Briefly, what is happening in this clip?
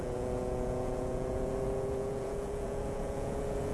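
Superbike engine pulling at highway speed.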